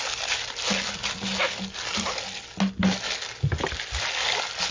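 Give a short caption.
Hand in a thin plastic glove kneading and squeezing wet fermented barley mash to strain out the swindari: irregular wet squishing with the crinkle of the glove.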